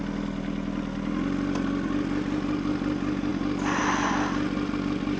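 Honda CBR1000RR's inline-four engine running at low revs as the bike rolls slowly, its note rising slightly about a second in. A brief hiss comes about three and a half seconds in.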